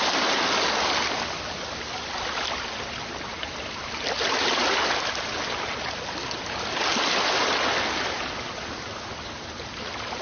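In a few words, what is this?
waves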